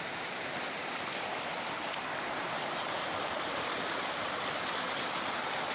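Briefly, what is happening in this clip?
Mountain creek running fast over rocks.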